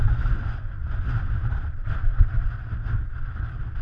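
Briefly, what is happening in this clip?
Wind buffeting the microphone of a camera riding along on a moving bicycle: a loud, steady, heavy rumble with road noise and occasional small knocks.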